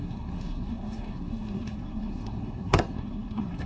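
Boat motor running steadily at trolling speed, a low even hum. Two sharp knocks are heard, a small one at the start and a louder one about three seconds in.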